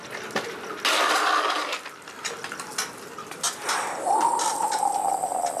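Hard plastic wheels of a drift trike rolling and scraping over concrete, loudest for about a second near the start, with scattered clicks. In the second half there is a long tone that falls slowly in pitch.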